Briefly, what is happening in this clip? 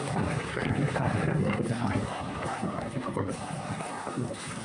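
Motorcycle riding along at road speed: wind rumbling and buffeting on the mounted camera's microphone, with the engine running underneath.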